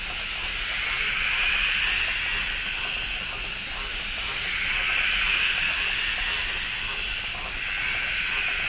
Australian sedge frogs calling in a pond. Recorded on a Zoom H4N1
croak, croaking, frogs, pond